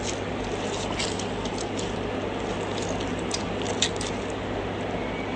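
Orange being squeezed by hand over a glass bowl: faint wet squelches of the pulp and juice dripping into the bowl, heard as a scatter of small ticks over a steady low hum.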